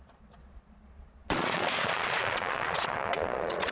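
A single shot from a Tikka T3x CTR rifle in .223 about one and a half seconds in, its report ringing on loudly for a couple of seconds. Sharp metallic clicks follow as the bolt is worked.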